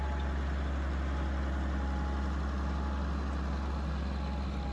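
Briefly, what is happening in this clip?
Massey Ferguson 1250 tractor's six-cylinder diesel engine running steadily under load while pulling a four-furrow reversible plough.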